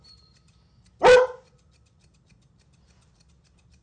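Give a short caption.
A dog barking.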